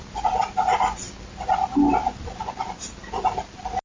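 Marker pen writing a line of words, heard as very faint short strokes.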